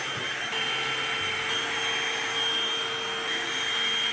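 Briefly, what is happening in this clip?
Hot-air blow-dry brush running.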